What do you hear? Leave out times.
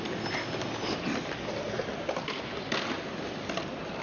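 Skateboard clacking on stone paving as a skater pops and lands jumps. Several sharp clacks.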